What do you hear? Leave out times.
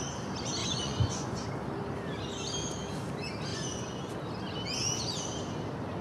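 Birds chirping and calling again and again over a steady outdoor background hiss.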